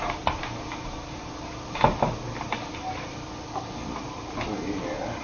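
A few faint clicks and a soft knock about two seconds in, from small objects being handled and set down on a tabletop, over a faint room hum.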